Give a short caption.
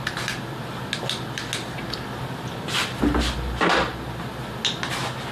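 Handling noises from a workbench: a quick series of small sharp clicks and taps.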